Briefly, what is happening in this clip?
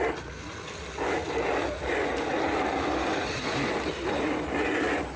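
Radio-controlled scale crawler trucks driving through muddy water: uneven mechanical whirring and scraping with short clicks, in patches as the trucks move.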